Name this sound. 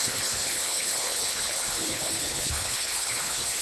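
hiss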